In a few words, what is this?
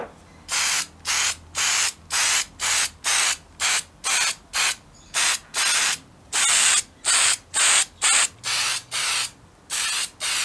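spray can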